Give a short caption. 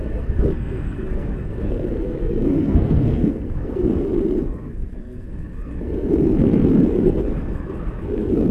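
Wind buffeting the camera microphone in the airflow of a tandem paraglider in flight.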